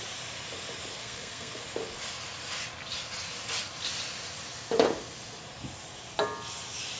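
Pork and broccoli sizzling hard in a wok as the splash of water and sauce just added cooks down and reduces. A wooden spoon stirs the food, with a few short scrapes and knocks against the wok.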